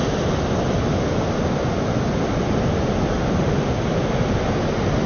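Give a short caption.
Ocean surf breaking on a sandy beach, a steady rush with no pauses, with wind on the microphone.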